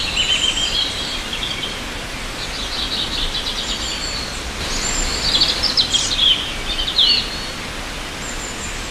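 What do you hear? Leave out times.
Birdsong: several small birds chirping and twittering continuously and overlapping, with short high chirps and trills over a faint background hiss.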